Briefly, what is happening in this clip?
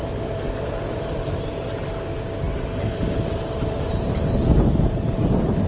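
Wind buffeting the camera microphone.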